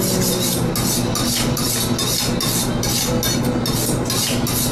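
A steel kitchen knife honed on a sharpening steel: quick metal-on-metal scraping strokes, about four a second.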